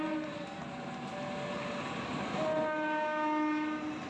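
Diesel locomotive's multi-tone air horn sounding a held blast that breaks off about half a second in, then a second blast from about two and a half seconds to about four seconds, over the rumble and clatter of passenger coaches passing over the crossing.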